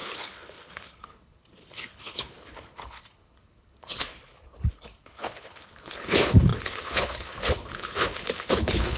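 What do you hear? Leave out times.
Thick slime with clay mixed in being kneaded, squeezed and stretched by hand, giving dense crackling and sticky tearing clicks.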